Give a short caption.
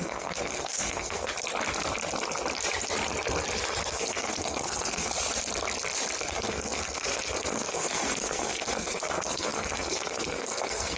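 Sardine tagine simmering in a metal tagine pot over a charcoal brazier: a faint, steady bubbling and sizzling of the sauce, with many fine crackles.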